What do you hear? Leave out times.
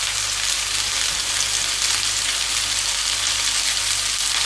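Mince burger patty frying in a splash of hot oil in a frying pan, a steady sizzle with fine crackling as the first side browns.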